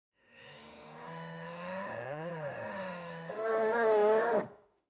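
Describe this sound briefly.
A bull calling.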